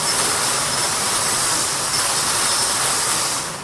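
Wire lottery cage full of numbered balls being turned, the balls tumbling in a continuous rattle that stops abruptly at the very end. This is the drum spun to draw the number for the name just read out.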